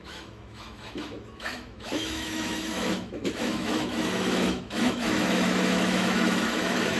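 Electric drill boring into a wall: a few short bursts, then a steady run of about seven seconds with two brief dips, stopping shortly before the end.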